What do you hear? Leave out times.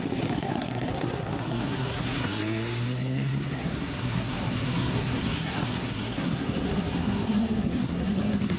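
A pack of motorcycles riding together, their engines running steadily, heard from a bike within the group. Engine pitch rises and falls as riders speed up and ease off.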